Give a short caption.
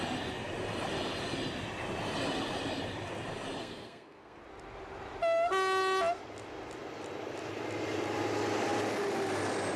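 Passenger coaches rolling past close by, the wheels clattering rhythmically over the rail joints.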